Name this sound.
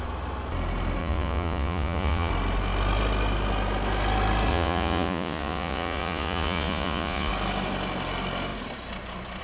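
backhoe engine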